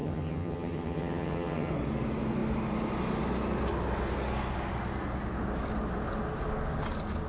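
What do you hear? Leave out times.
Steady rumble of an e-bike ride: wind on the microphone and tyre noise on the trail, with a faint low hum and a few light clicks.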